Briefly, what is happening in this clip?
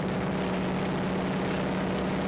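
North American T-6 Texan's nine-cylinder Pratt & Whitney R-1340 radial engine and propeller droning steadily, heard from inside the cockpit over a loud rush of air.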